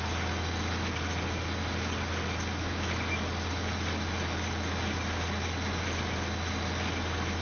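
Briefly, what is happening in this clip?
Tractor engine running steadily while it pulls an International small square baler through a windrow of grass hay.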